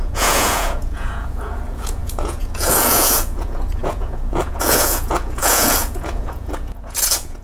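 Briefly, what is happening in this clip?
Close-miked slurping and chewing of spicy instant ramen noodles in soup.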